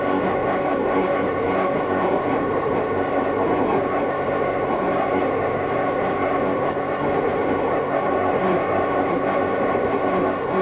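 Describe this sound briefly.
EMD GP-9 diesel-electric locomotive idling at close range: its 16-cylinder 567 engine gives a steady, even drone with a constant high tone running through it.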